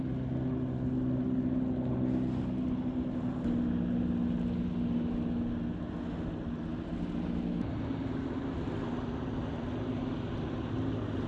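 Motorboat engine running as the boat passes on the lake: a steady drone whose pitch shifts a little twice.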